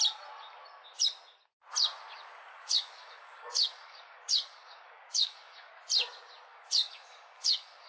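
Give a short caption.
A sparrow chirping over and over.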